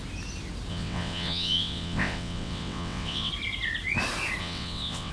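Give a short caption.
Small birds chirping over and over, with a few sharp clicks and knocks from items being handled in a cardboard box.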